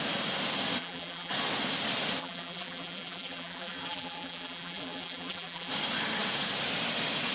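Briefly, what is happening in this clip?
Steady hiss of moving air in a car spray-paint booth, with a faint high whine held through it.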